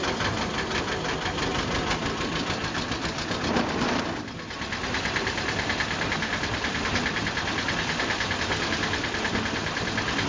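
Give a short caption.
Engine of a small park train running steadily, heard from its open carriage as it rolls along the narrow-gauge track.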